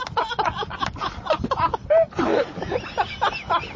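Excited voices of people on a boat in short, rapid bursts without clear words, with a brief splash of water about halfway through.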